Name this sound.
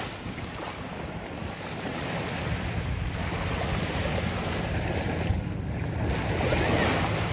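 waves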